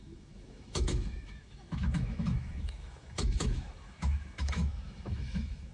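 A few short, sharp clicks of a click-type torque wrench on the wheel-spacer bolts, set to 130 N·m, muffled as heard from inside the car's cabin. There is a pair close together a little past the middle, and a low rumble between them.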